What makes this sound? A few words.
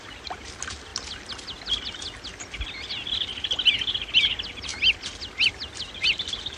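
birds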